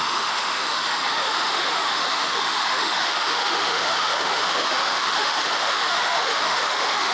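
Steady rushing of water at the river channel, an even hiss that grows slightly louder about two and a half seconds in.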